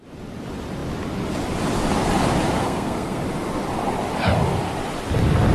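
Ocean surf washing steadily, fading in over the first second, with a short falling cry about four and a half seconds in.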